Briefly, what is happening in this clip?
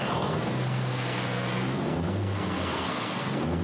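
Scania truck diesel engine revved in several short blips, its note rising and falling.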